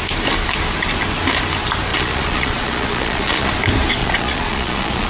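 A person chewing chili nut M&M's close to the microphone: scattered small crunches and mouth clicks over a steady low hum.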